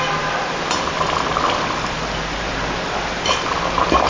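Red-hot knife blade of saw-blade steel fizzing and bubbling as it is quenched in a tall tube of liquid to harden it, with scattered crackles and a few sharper ones near the end.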